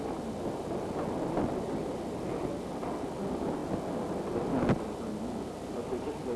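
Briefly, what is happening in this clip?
Loud, distorted rumbling noise from an overdriven microphone feed.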